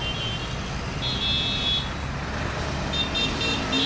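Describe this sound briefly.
Heavy diesel cargo truck pulling past close by in busy traffic, its engine rumbling low.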